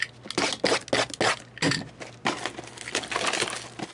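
Cardboard trading-card boxes being handled, with a string of sharp taps and knocks. About two and a half seconds in, packaging crinkles and tears for over a second.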